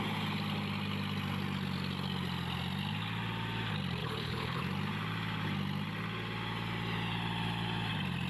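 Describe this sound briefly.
John Deere 5045D tractor's three-cylinder diesel engine running steadily while it drives through deep paddy-field mud on cage wheels.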